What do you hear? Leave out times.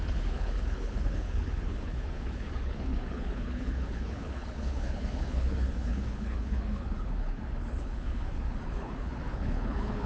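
Steady city street traffic noise: a continuous rumble of passing cars and other vehicles.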